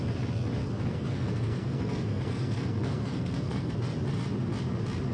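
Yamaha NMAX drag-racing scooters running at full throttle down the strip, a loud steady drone.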